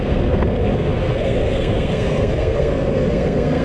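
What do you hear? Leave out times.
Steady rush of wind and road noise on a microphone that is moving at speed, even and unbroken, heaviest in the low range.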